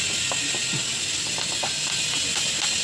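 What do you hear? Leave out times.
Hand screwdriver driving a black wood screw into a wooden stool frame: a run of small, irregular clicks and ticks as the blade turns in the screw head, over a faint steady hiss.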